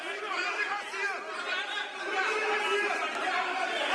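Several men talking over one another at once in a meeting room, an unbroken tangle of voices in a heated dispute.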